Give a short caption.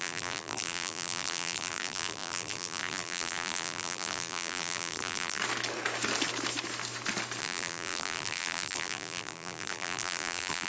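Newspaper lining a puppy pen crinkling and rustling as Maltipoo puppies move and paw about on it, with a few louder crackles.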